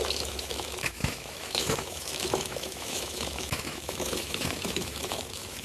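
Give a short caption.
Blocks of gym chalk being crushed and snapped by hand: dry crunching and crumbling with sharp snaps, broken by a few brief lulls.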